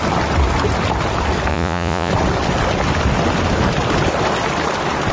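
Water from a tubewell outlet pipe gushing and splashing steadily into a concrete tank.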